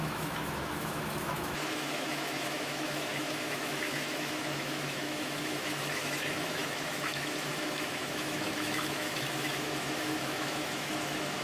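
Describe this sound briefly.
Gasoline pouring steadily from a plastic jug through a funnel into a motorcycle fuel tank.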